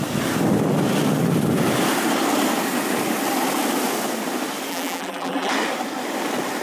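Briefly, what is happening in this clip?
Snowboard sliding and scraping over groomed snow, a steady hiss.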